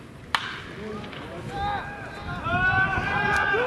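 A single sharp crack of a wooden bat hitting a pitched baseball about half a second in, followed by a crowd of spectators' voices that swell into shouting and cheering.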